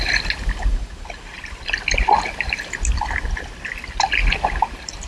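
Kayak paddle strokes in calm water: the blade dips in with small splashes, and water trickles and drips off it between strokes.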